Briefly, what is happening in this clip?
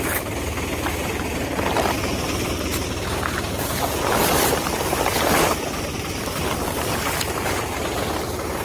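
A vehicle engine running steadily, with scattered knocks and rustles from handling.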